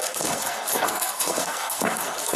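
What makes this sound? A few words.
footsteps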